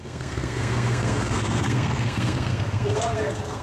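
A small motorcycle engine running as the bike rides past close by. It rises quickly just after the start, is loudest midway, and eases off toward the end as it moves away.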